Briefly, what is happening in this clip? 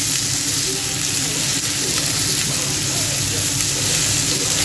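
Chicken strips and sliced red onion sizzling steadily in a hot griddle pan, with a steady low hum underneath and a few faint ticks.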